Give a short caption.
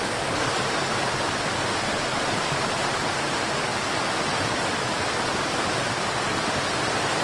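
A tiered waterfall cascading over rock ledges: a steady, unchanging rush of falling water.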